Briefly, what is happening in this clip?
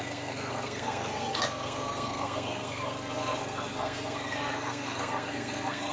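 An onboard engine running steadily at a constant speed, a continuous hum with a few faint clicks and knocks over it.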